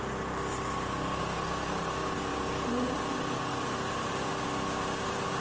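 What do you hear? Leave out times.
A small engine running steadily, a constant drone that holds one pitch.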